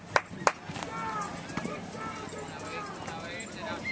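Spectators clapping in a steady rhythm, about three sharp claps a second, that stops about a second in; faint crowd voices follow.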